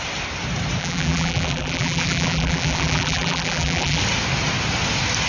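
Strong wind gusting and buffeting the microphone: a low rumble that swells about half a second in, over a steady hiss.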